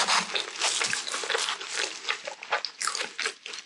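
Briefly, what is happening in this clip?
Close-miked chewing and biting of a glazed yeast donut dipped in yogurt: a dense, irregular run of small wet mouth clicks and smacks.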